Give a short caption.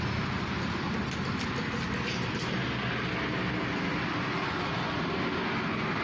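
Steady background vehicle and traffic noise with a low engine hum.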